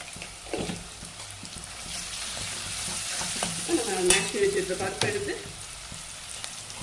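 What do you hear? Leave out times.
Shallots, curry leaves and dried red chillies frying in oil and ghee in an aluminium kadai, with a ladle clinking and scraping against the pan.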